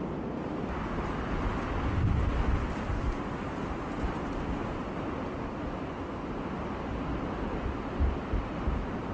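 Wind blowing over open water, a steady rush with gusts buffeting the microphone about two seconds in and again near the end.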